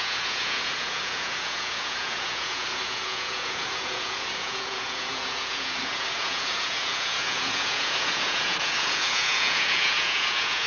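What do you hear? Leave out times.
HO scale model trains running on the layout.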